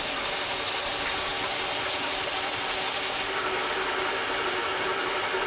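Small metal lathe running under power on a threading pass, its gears and feed whirring steadily while the tool takes a light cut. A sharp click right at the end.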